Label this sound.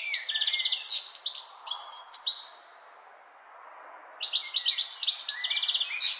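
songbird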